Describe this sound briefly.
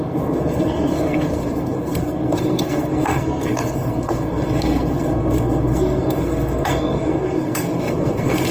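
Kitchen utensils and dishes clinking: a handful of sharp, separate clinks.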